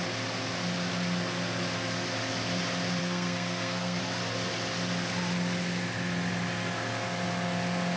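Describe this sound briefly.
Pontoon boat's motor running steadily under way, a constant engine hum with a steady hiss of wind and water over it.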